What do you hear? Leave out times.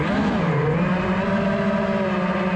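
FPV freestyle quadcopter's brushless motors and propellers whining as it flies, heard from the camera on board.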